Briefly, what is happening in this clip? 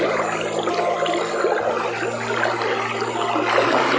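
Shallow stream water rippling and gurgling over stones close to the microphone.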